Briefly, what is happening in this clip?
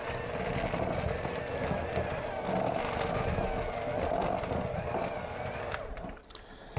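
Electric hand mixer running, its beaters churning thick chocolate chip cookie dough in a glass bowl.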